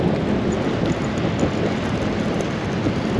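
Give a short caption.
Wind buffeting the microphone: a steady rushing noise, heaviest in the low range, that rises and falls slightly without a break.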